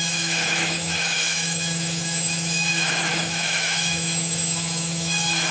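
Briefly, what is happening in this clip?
Milling spindle on a KUKA industrial robot arm running steadily while its cutter carves a foam block: a constant hum under a high-pitched hiss of cutting.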